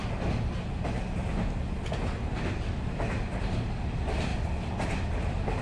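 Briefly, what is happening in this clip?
Inside a KiHa 40-series diesel railcar running at speed: the diesel engine drones under the rumble and clatter of the wheels on the rails.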